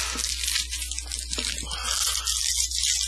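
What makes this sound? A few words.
card pack wrapper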